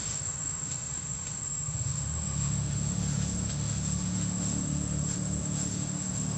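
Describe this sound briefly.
Steady high-pitched insect trill.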